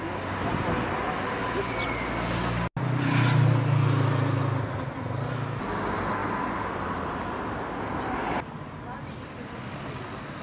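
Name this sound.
traffic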